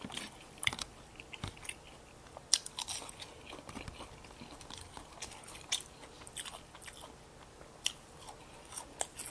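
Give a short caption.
A person chewing fast food close to the microphone: faint, irregular wet mouth clicks, smacks and crunches, busier in a few short stretches.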